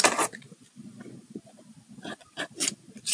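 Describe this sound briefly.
Ballpoint pen sketching on notebook paper, faint.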